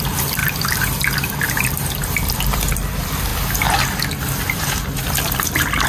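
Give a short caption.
Water dripping and trickling from soaked hair into a salon shampoo bowl.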